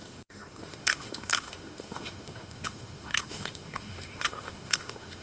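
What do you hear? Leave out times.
Someone chewing and crunching food close by.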